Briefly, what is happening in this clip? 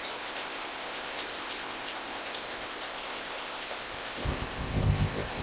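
Steady heavy rain, with low rolls of thunder.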